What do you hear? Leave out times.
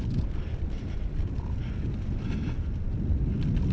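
Wind buffeting an action camera's microphone on a mountain bike rolling fast downhill, with the low rumble of the tyres over a grassy track.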